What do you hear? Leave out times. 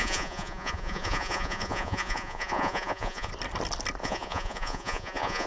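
Downhill mountain bike clattering down a rocky dirt trail: constant rattling and knocking of the bike over stones and ruts, with a low rumble and a steady high buzz running through it.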